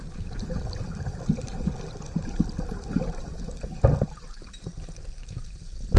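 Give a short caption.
Muffled water movement with a low rumble and scattered knocks.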